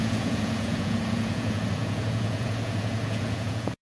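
Steady low hum with a faint hiss, a thin higher tone dropping out after about a second and a half; it all cuts off abruptly near the end.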